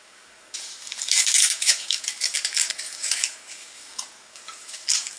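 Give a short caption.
Paper packaging rustling and tearing as a tea bag is taken out and opened.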